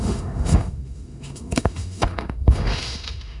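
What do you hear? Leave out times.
A wet nylon cast net being handled as fish are picked out of it: the mesh rustles, and its chain weights clink and knock against wooden boards.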